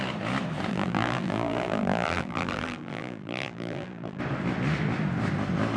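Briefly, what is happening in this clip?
Race ATV engines revving hard and dropping back, over and over, as quads accelerate through the ruts.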